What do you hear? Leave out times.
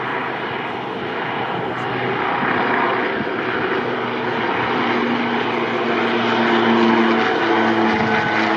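BAe Jetstream 32 twin turboprop, Garrett TPE331 engines, landing.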